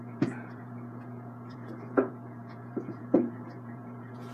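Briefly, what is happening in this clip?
Scattered clicks and knocks of paint tubes and supplies being handled.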